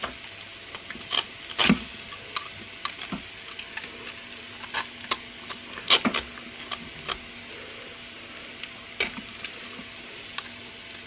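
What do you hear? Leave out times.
Handheld corn stripper cutting kernels off ears of fresh corn, giving irregular scrapes and clicks as the kernels drop into the pot, over a faint steady hum.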